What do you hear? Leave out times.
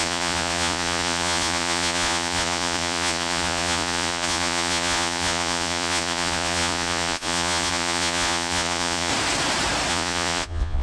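Steady hiss of heavy rain.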